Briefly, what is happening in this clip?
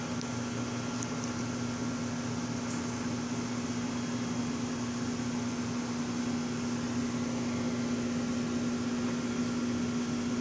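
Reef aquarium's pumps humming steadily with an even hiss. A few light clicks.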